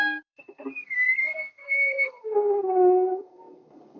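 Whistle-like tones on the soundtrack. A high tone dips and holds for about a second and a half, then a lower tone slides slowly downward and stops about three and a half seconds in.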